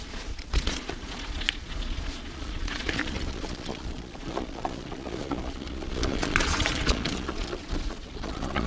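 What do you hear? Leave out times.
Mountain bike riding over a dirt trail, heard through an action camera's microphone: steady wind rumble on the mic with tyre noise and frequent clicks and rattles from the bike over rough ground.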